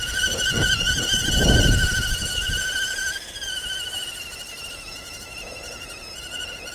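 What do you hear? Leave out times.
Electric motor and gearbox of an RC scale crawler truck whining as it drives through mud, the whine rising and falling slightly with the throttle.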